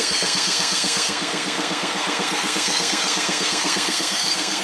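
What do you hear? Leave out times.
Angle grinder with an abrasive disc grinding a steel trident blade forged from a wheel bearing race, running steadily with fast regular pulsing under a hiss.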